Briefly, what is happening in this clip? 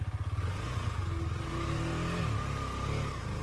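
KTM Duke 250 single-cylinder engine running as the motorcycle is ridden slowly.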